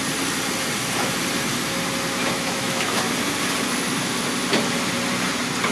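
Caterpillar long-reach excavator's diesel engine running steadily under load as the boom lowers the bucket into the water, with a few sharp knocks, the loudest about four seconds in.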